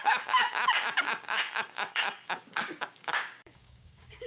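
A person laughing hard in rapid, even bursts, about five a second, that cut off abruptly about three and a half seconds in.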